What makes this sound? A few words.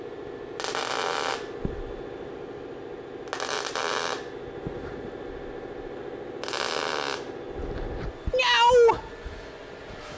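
MIG welder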